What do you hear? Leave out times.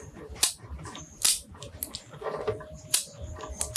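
Sharp metallic clicks and clacks of a restored chrome pistol being worked by hand as its moving parts snap into place.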